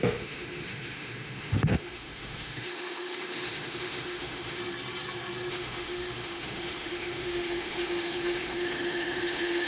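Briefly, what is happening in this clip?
Kohler Highline Class Five toilet tank refilling.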